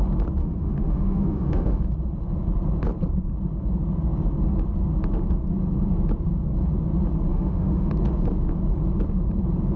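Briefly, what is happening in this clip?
Steady low rumble of travel along an asphalt road, heard from a camera mounted on the moving vehicle, with scattered sharp ticks and knocks from bumps in the pavement or the mount.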